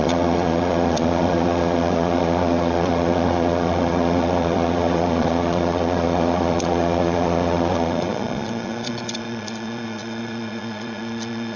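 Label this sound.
air conditioner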